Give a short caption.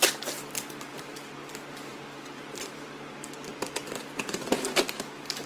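Scissors snipping and scraping through packing tape on a cardboard box, with the tape and cardboard crackling. The sharp clicks come irregularly.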